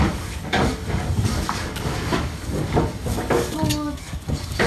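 Small red plastic toy shovel scraping and scooping soil, a run of short, irregular scrapes and knocks.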